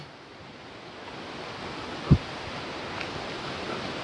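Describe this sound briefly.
Wind rustling through tree foliage.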